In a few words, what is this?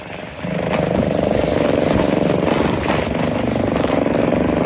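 drone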